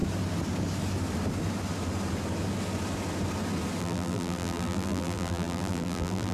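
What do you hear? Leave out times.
Speedboat with outboard motors running at speed, a steady engine drone under the rush of churning wake water and wind buffeting the microphone.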